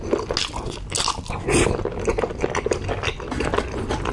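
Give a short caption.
Close-miked chewing of spicy tteokbokki and sauce-coated fried snacks: a steady run of wet chewing and crisp crunches, with several louder crunches spread through.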